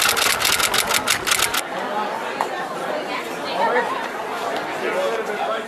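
A quick run of typing key clicks, several a second, stops about one and a half seconds in, leaving a murmur of background chatter.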